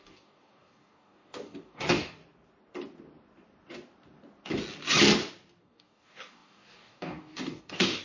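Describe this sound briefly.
Cordless drill-driver running screws into the steel cover of an electrical breaker panel in a series of short bursts, with knocks of the metal cover against the panel box.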